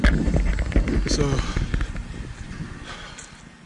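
Rumbling buffeting noise with sudden bumps on a handheld camera's microphone, loudest just after the start and fading away over the next few seconds; a man says a short "So..." in the middle of it.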